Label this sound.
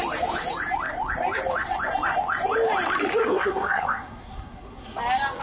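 chirping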